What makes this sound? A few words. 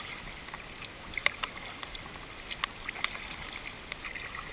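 hail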